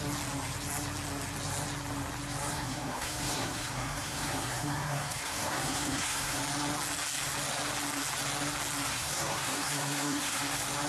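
Pressure washer running steadily, its motor and pump humming while the high-pressure jet sprays into loose soil with a hissing, spattering noise.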